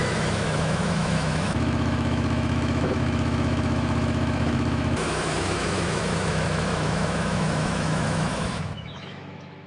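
Wood-Mizer LX150 portable bandsaw mill running, its engine driving the band blade through a log. The sound is steady, changes in tone about two seconds in and again about five seconds in, and fades out near the end.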